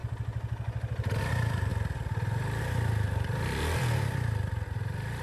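Yamaha FZ25's single-cylinder engine idling with an even pulse, then revved with throttle blips from about a second in. It runs smoothly on a freshly fitted air filter.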